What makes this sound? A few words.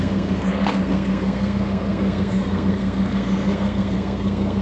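boat motor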